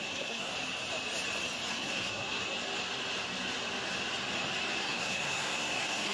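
Sawmill saw running, a continuous even mechanical noise with a high hiss; faint steady low hum tones join about halfway through.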